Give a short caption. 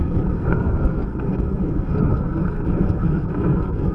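Steady rumble of a road bicycle climbing slowly on tarmac: tyre and road noise carried through the bike-mounted camera, with wind buffeting the microphone and a few faint ticks.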